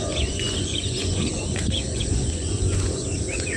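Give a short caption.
Birds chirping and calling over a steady low rumble, with a few brief thumps from the walking camera.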